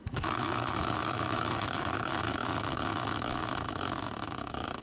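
Large caster wheel on a metal swivel bracket, spun by hand, whirring on its bearing and slowly winding down. The whir starts about half a second in, fades gradually, and breaks into separate clicks near the end as the wheel slows.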